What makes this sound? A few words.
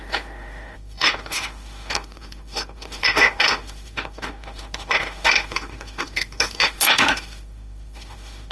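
welding arc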